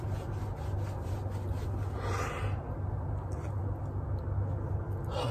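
A man yawning wide, ending in a short voiced exhale near the end, over clothing rustling close to the microphone and a steady low hum.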